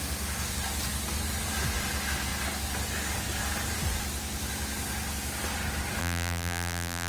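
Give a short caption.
Self-service car wash high-pressure lance spraying detergent onto a car: a steady hiss of spray over a constant low hum.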